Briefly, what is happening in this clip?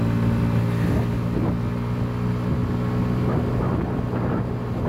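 Motorcycle engine under way.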